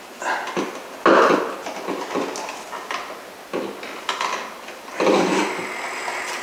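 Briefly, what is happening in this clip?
Hand tools and wires being worked at an electrical outlet box.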